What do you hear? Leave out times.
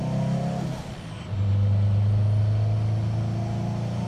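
Big-turbo Subaru WRX STI flat-four engine heard from inside the cabin while driving.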